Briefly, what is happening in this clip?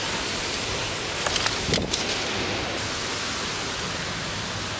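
Steady rushing of mountain stream water, an even hiss without a tune.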